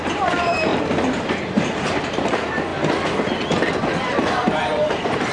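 Train of passenger coaches rolling past close by, a steady rumble of steel wheels on the rails.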